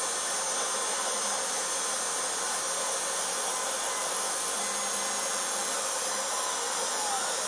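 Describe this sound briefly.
Desktop CNC engraving machine running: its small DC spindle motor whirs steadily at high speed. Now and then the axis stepper motors add a whine that rises and falls in pitch as the gantry speeds up and slows down.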